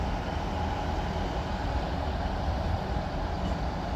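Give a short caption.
Northern diesel multiple unit running as it pulls slowly along the platform: a steady engine drone with a thin, steady whine over it.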